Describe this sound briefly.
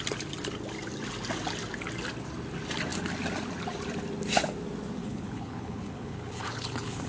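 Water trickling and sloshing.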